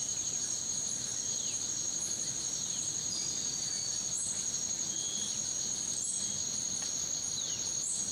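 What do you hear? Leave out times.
Rainforest insects trilling steadily in two high, unbroken tones, with brief high chirps and short falling whistles scattered over them.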